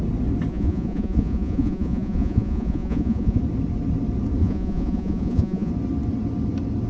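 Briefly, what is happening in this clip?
Jet airliner's engines heard from inside the cabin while taxiing: a steady rumble with a steady whine over it.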